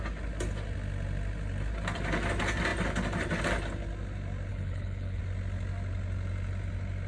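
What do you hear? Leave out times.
Doosan mini excavator's diesel engine running steadily under working load as the machine digs and swings.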